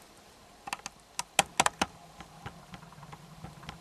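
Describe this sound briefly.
Wood campfire crackling.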